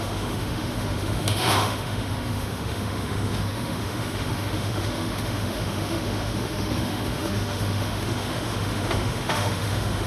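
Thick sweet-and-sour sauce being spooned from a spatula over a fried fish, with a soft wet plop about one and a half seconds in and another near the end, over a steady low hum.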